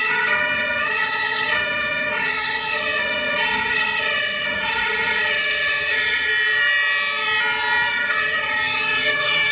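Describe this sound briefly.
Two-tone sirens of several German emergency vehicles sounding at once, their alternating high and low notes overlapping out of step with each other.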